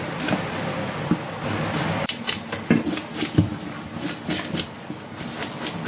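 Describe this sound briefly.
Scales being scraped off a sea bream in a stainless steel sink.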